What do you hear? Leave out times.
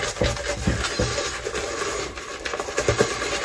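Shaving brush with a cashmere knot working lather on the face: faint, irregular scrubbing of the bristles through the lather on the skin.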